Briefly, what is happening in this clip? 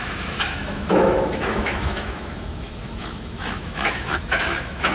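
Hand work on a cargo pump's stainless pipe fittings: an irregular run of short clicks and scrapes of tools on metal.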